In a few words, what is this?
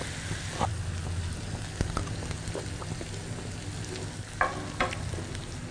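frying food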